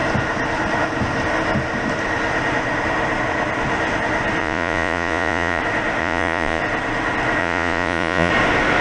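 Stationary locomotive running: a steady, loud mechanical hum with an even high whine held over it, swelling slightly near the end.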